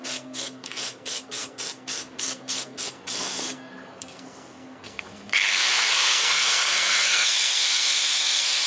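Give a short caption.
Metalworking in a knife-making shop.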